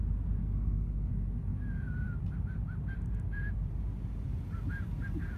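Hydraulic dump hoist raising a steel dump bed, with a steady low rumble underneath. From about one and a half seconds in comes a run of short, high squeaks as the bed tips up.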